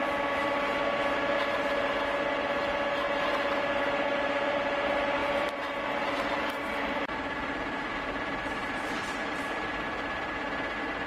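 Huron NU 5 universal milling machine running: a steady motor-and-gearbox whine made of several tones over a mechanical hum, with a brief dip in level partway through.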